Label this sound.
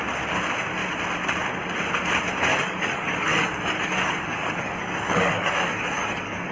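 aluminium foil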